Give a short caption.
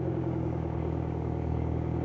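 An engine running steadily and loud at a constant speed.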